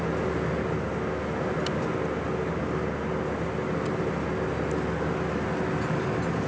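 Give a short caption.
Airbus A319 engine and airflow noise heard inside the cabin, a steady roar.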